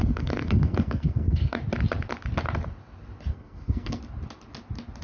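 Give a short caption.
Long fingernails clicking and tapping on tape-covered paper crafts, with paper and tape crinkling as they are handled.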